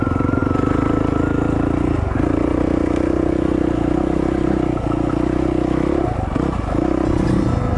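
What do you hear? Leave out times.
Dirt bike's 450cc single-cylinder four-stroke engine running under way, its pitch rising and falling several times as the throttle is rolled on and off.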